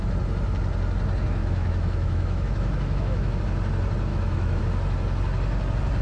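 Pickup truck engine idling in a steady low rumble as the truck reverses slowly.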